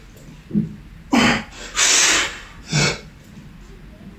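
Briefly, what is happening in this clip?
A man's hard, forceful breathing under exertion, in a steady rhythm: a few short breaths.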